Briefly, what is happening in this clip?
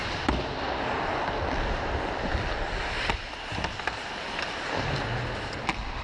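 Ice hockey skates scraping and gliding on rink ice, heard close from a skating player's body-worn camera, with a steady rushing noise. Four sharp clacks of hockey sticks and puck cut through it.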